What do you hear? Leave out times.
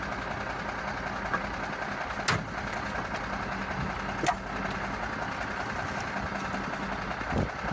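Heavy truck engines idling steadily, with sharp metallic knocks now and then.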